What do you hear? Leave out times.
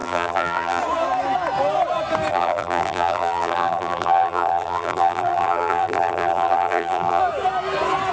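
Stadium crowd of spectators shouting and cheering, many voices at once.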